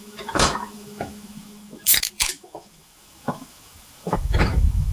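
A soft knock, then two sharp, loud mechanical clicks in quick succession about two seconds in, followed near the end by a low rumbling noise.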